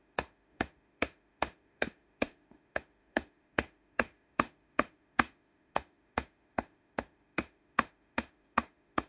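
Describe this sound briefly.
Small hatchet chopping into a wooden spoon blank held on a wooden chopping block.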